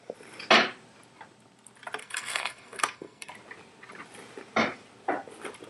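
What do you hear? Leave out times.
Chewing a mouthful of saltine crackers spread with peanut butter: faint, irregular mouth noises with a few louder bursts.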